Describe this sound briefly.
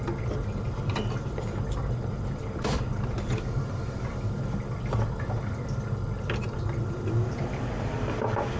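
Light clicks of memory sticks being seated in a Socket 370 motherboard's slots.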